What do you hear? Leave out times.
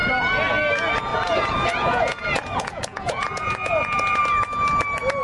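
Sideline spectators screaming and cheering.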